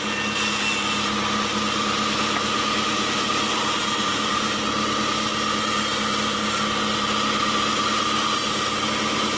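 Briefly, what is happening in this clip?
Bandsaw mill running steadily with a constant hum and a high whine, as acacia logs are fed through the blade and slabbed.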